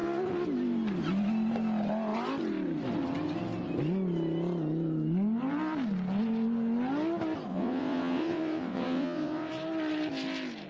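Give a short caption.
Rally car engine driven hard: revs climb and fall again and again as it accelerates, shifts and lifts.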